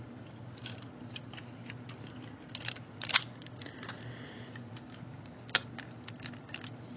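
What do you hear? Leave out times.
Plastic parts of a TFC Divebomb transformable figure clicking and rattling as they are handled and pressed together.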